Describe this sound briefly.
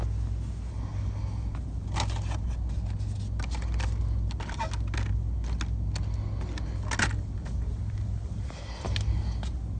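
Plastic blister-card toy packages clicking and rattling as they are flipped through on metal pegboard hooks, in irregular handling clicks over a steady low rumble.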